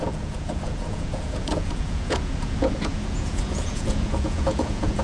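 Screwdriver backing out the terminal screws on a double-pole AC contactor: a few faint, scattered clicks and scrapes of metal over a low steady hum.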